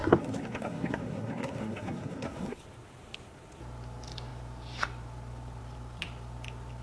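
Cut white vinyl being peeled off a Cricut cutting mat, a dense crackling for about three seconds. Then it goes quieter, with a steady low hum and scattered light ticks as small cut pieces are picked off the mat.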